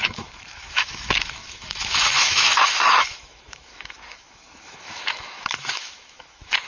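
Skis sliding through powder snow, with a loud rush of snow from about one and a half to three seconds in, and scattered sharp knocks and taps on the camera, one as snow sprays over it near the end.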